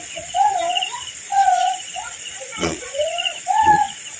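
A bird singing a series of short, wavering whistled notes over a steady high-pitched drone of insects. A single sharp knock sounds about three seconds in.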